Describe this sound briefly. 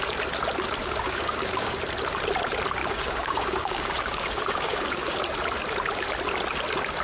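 Small creek rushing over rocks in a little cascade: a steady, even rush of water with constant small splashes and bubbling.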